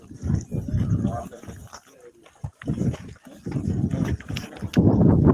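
Footsteps of several people crunching and scuffing over loose stones and rocky soil, irregular and uneven, with voices talking among the group. It gets louder about four and a half seconds in.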